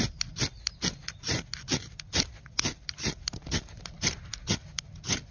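Ferrocerium rod scraped hard with a metal striker, a quick rasping stroke about two or three times a second, showering sparks into an alcohol stove that has not yet lit.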